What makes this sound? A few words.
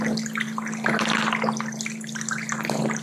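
pond water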